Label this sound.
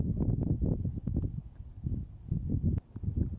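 wind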